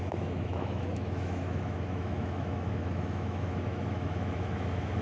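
Steady low engine drone, with one short sharp click about a third of a second in.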